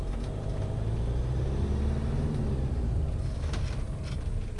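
Laika Kreos 7009 motorhome's engine running as it drives slowly, heard from inside the cab: a steady low rumble whose pitch rises for a second or two as it picks up speed. A few light knocks come near the end.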